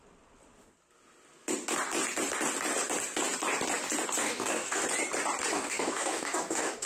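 Applause: hand clapping that starts suddenly about one and a half seconds in and stops near the end.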